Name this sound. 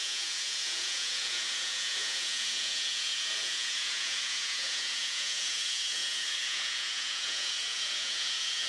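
steam locomotive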